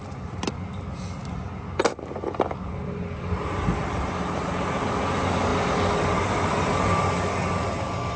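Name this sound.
engine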